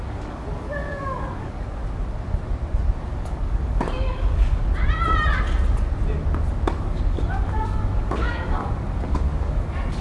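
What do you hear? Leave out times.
Tennis doubles rally.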